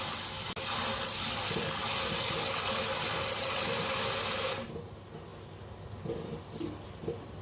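Tap water runs steadily into a stainless steel bowl of split mung beans and stops about four and a half seconds in. After that comes quieter sloshing as hands rub the beans in the water to wash them clean.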